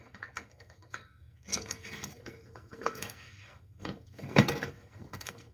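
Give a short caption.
Irregular clicks, knocks and rustles of hands handling a nickel-plated swing arm desk lamp's metal arm and its cord.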